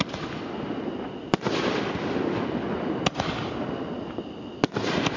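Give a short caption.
Consumer fireworks going off in a dense, continuous barrage.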